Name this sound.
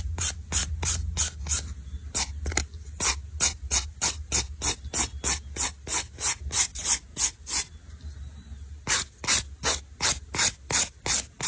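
nail file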